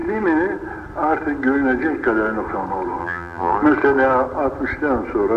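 A man speaking steadily in a religious lecture. His voice sounds muffled and thin, with little high end.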